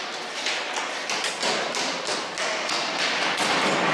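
Quick running footsteps on a hard corridor floor, a fast irregular series of sharp steps that grows louder toward the end.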